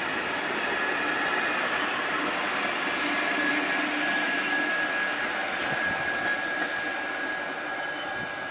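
Belgian double-deck passenger train (M6 coaches) rolling past and away, a steady rumble of wheels on rail with a thin high whine through it. The sound fades gradually over the last couple of seconds, with a couple of sharp wheel clacks near the end.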